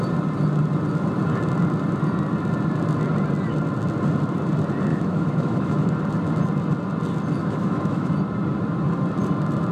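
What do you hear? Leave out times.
Boeing 777 jet engines at takeoff thrust, heard inside the cabin from a seat beside the engine. A loud, steady rush with a low hum and a steady high whine continues through the takeoff roll and liftoff.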